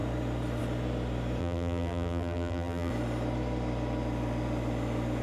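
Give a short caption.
John Deere 1025R compact tractor's three-cylinder diesel engine running steadily while the backhoe works.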